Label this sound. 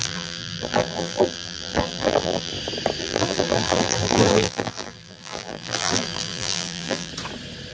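rustling leaves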